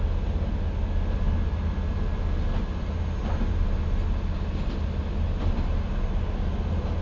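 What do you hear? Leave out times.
Inside a diesel railcar climbing a grade at about 40 km/h: the Nissan Diesel PE6HT03 six-cylinder diesel engine pulls under load with a steady, deep drone, mixed with the train's running noise.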